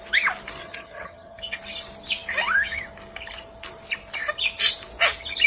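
Budgerigar chirping: a few short, irregular calls that sweep up and down in pitch.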